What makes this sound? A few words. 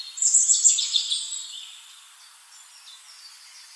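bird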